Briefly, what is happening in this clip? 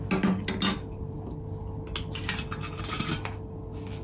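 A plastic measuring spoon clinks and taps against a small glass jar and the tabletop.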